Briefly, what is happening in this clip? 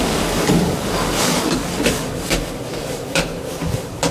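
A Bauer passenger elevator in use: its doors slide and clunk, and the car runs under a steady hum with scattered knocks.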